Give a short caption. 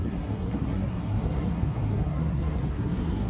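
A large engine running with a steady low hum under wind-like rushing noise.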